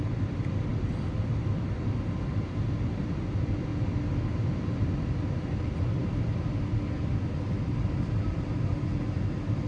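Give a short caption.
Jet airliner's engines and airflow heard inside the cabin during the climb after takeoff: a steady deep drone with a constant hum.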